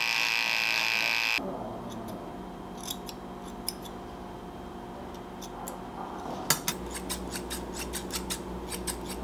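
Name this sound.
pet trimmer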